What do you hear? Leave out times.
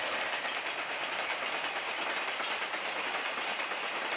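A diesel-hauled cattle train passing close by.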